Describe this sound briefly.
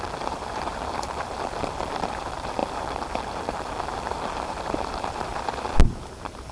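Steady rain falling on the river and on a fishing umbrella overhead, an even hiss.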